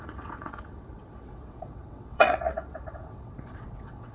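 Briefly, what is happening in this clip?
Cups and utensils being handled.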